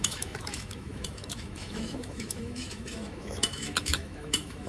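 Metal spoon and chopsticks clinking and scraping against a ceramic soup bowl while eating noodles: scattered light clicks, a few in quick clusters.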